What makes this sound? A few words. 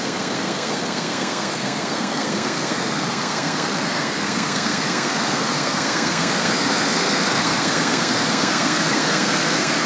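stream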